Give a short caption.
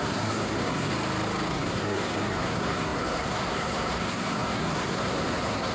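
Multi-purpose chopper/shredder running steadily with a loud, constant hum and grinding as dry fibrous material is fed into its hopper and shredded.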